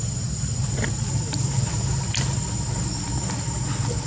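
Insects outdoors making a steady, high-pitched drone over a low rumble. A few sharp clicks come through, the loudest about two and a half seconds in.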